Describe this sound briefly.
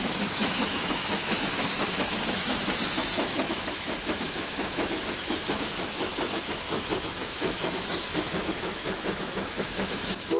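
Small steam locomotive running by with its train of open passenger cars: a steady rush of steam and rolling wheel noise.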